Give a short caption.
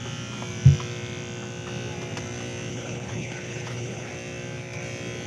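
Electric hair clippers buzzing steadily while cutting hair.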